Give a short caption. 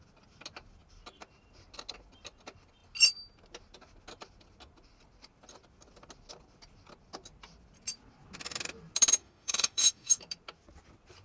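Steel spanner and tools clinking and knocking against a motorcycle's rear axle nut and chain adjuster bolts as a jammed nut is worked loose.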